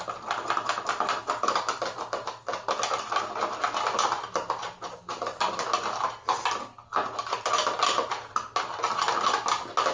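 Scissors stirring a watery mix in a plastic measuring cup, the blades clicking and tapping rapidly against its sides, with a few short pauses.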